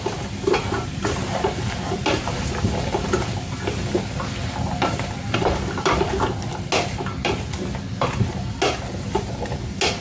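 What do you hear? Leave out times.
Wooden spoon stirring chunks of beef, potato and carrot in a stainless steel pot, knocking and scraping irregularly against the pot's sides and bottom, over a steady low hum.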